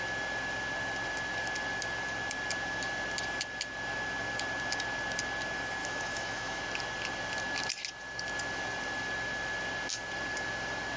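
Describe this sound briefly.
Small irregular clicks and taps of a precision screwdriver working the screws out of an airsoft gas blowback rifle's trigger assembly, with the parts handled in the fingers.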